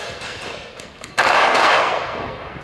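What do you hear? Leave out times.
Eight loud, sharp bangs, each with a long echoing tail.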